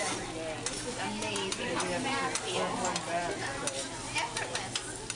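Fried rice sizzling on a hibachi steel griddle as a metal spatula scrapes and chops through it, with frequent sharp clicks of the spatula striking the steel. Voices of diners murmur underneath.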